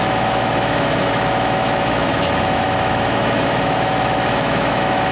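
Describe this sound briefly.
Vacuum excavator running steadily: the drone of the machine's engine and blower drawing air through the large suction hose and digging tube, with a steady whine on top.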